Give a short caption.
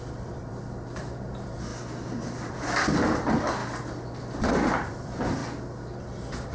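Hollow knocks and clunks of a white plastic bucket against the wooden floor.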